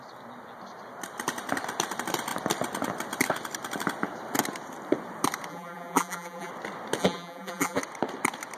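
Paintball markers firing: sharp pops that start about half a second in, come thick and fast for a few seconds, then continue as scattered single shots.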